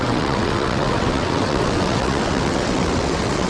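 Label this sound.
stream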